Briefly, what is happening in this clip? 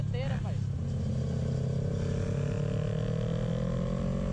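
Yamaha MT-03 motorcycle engine under way, recorded from the rider's position, rising in pitch under acceleration and dropping at gear changes several times over. Steady wind and road noise runs underneath.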